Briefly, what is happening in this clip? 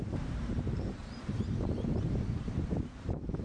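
Gusty wind buffeting the microphone, a fluctuating low rumble.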